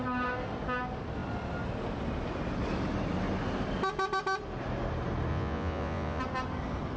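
Heavy trucks' diesel engines running as they pull away, with truck horns tooting. There are a few short toots at the start, then a burst of four quick horn blasts about three and a half seconds in, which is the loudest sound here, and a brief toot near the end.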